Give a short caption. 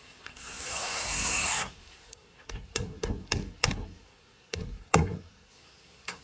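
Cordless drill driving screws into plywood decking.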